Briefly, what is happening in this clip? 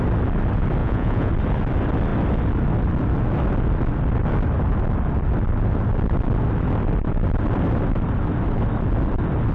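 Motorcycle riding at road speed: a steady, loud rush of wind over the microphone, with the engine running underneath.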